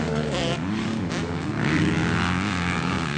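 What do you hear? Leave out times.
Dirt bike engine revving on a motocross track, its pitch rising and falling as the throttle is worked.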